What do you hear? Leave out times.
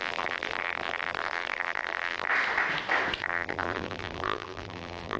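Audience applauding.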